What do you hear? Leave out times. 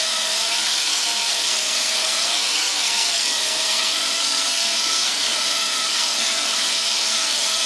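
Hydraulic wall saw's diamond blade cutting reinforced concrete.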